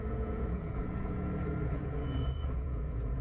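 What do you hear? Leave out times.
Rally car engine heard from inside the cabin at full stage pace, the revs climbing and dropping again and again through gear changes. A few short high beeps sound now and then.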